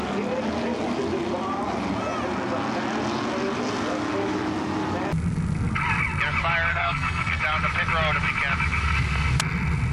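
About halfway, the sound cuts to inside an SK Modified racecar: its V8 engine running at low speed with a low rumble, under a tinny voice on the radio. Before that, a noisy mix of distant race-car engines and voices.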